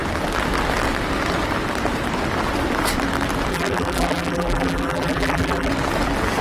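Steady rain falling: an even patter of drops with sharper taps scattered through it.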